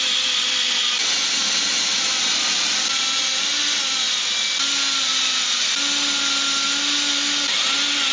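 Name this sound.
die grinder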